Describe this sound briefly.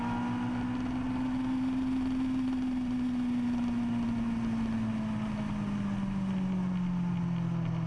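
2005 Kawasaki Ninja ZX-10R's inline-four engine running hard through a DanMoto racing exhaust, heard from on the bike at track speed.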